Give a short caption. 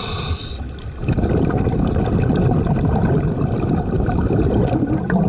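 Scuba regulator breathing heard underwater.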